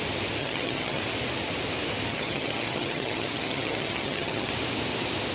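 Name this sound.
waterfall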